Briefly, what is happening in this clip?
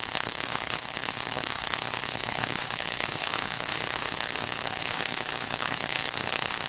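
Steady hiss with a faint hum and nothing else: the noise floor of a silent home movie's transfer.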